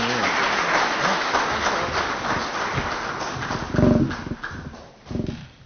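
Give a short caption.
Indistinct speech over a public-address system, loud.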